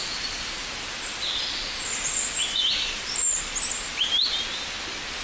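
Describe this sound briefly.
A chorus of small songbirds chirping and trilling, many short high calls overlapping over a steady hiss, busiest in a few clusters.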